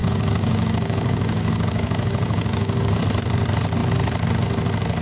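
Motor-driven embroidery sewing machine running steadily at speed, its needle stitching in a rapid, even rhythm over the motor's hum.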